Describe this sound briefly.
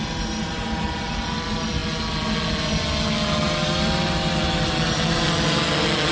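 Quadcopter drone's electric motors and propellers buzzing in flight, several tones wavering up and down in pitch as the motor speeds change.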